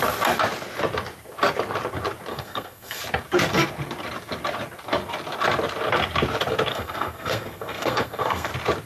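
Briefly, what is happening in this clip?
Irregular clicks, knocks and scraping from a TV replacement speaker being handled and pushed into place inside the set, which it does not fit well.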